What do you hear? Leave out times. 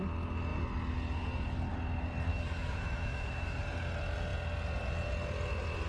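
A steady mechanical drone with a constant high whine, running evenly throughout, over a low rumble of wind on the microphone.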